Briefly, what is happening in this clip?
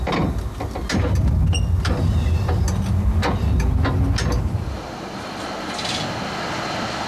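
Tram running: a deep rumble inside the cab with sharp clicks and knocks, and a whine rising in pitch as it gathers speed.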